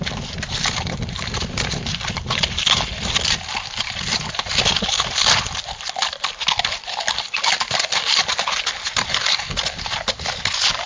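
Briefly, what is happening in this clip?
A horse's hooves stepping and crunching on wet gravel in an irregular run of footfalls as the horse moves sideways and forward.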